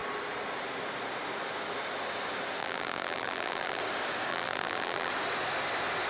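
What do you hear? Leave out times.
Rolls-Royce Trent 700 jet engines of an Airbus A330-343 running at taxi power, a loud steady rush with a faint whine.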